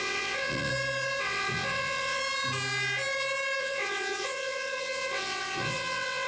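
Fire engine's siren sounding continuously, its tones switching back and forth between pitches.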